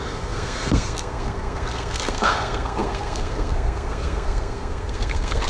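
A small hooked tarpon splashing at the surface beside a kayak as it is played on rod and line, with a sharp knock about a second in.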